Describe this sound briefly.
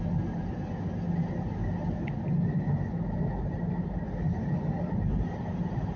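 Semi truck running at highway speed: a steady low diesel engine drone under even road noise, with a faint steady high whine.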